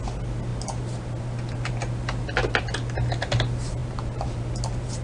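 Computer keyboard typing: irregular key taps, with a louder quick run of taps near the end, over a steady low hum.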